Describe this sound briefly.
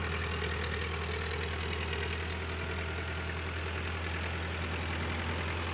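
Powertrac Euro 55 tractor's diesel engine running steadily under load while driving a rotavator through flooded paddy mud, a loud, steady low drone.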